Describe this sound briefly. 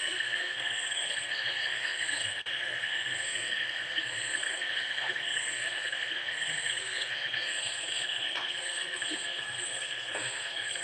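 Steady chorus of insects: several continuous high, even trills, with a faster pulsing chirp above them.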